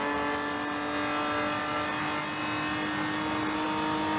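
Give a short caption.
BMW M4 GT4's twin-turbo inline-six at full throttle, heard from inside the cockpit: the engine note climbs steadily through the revs.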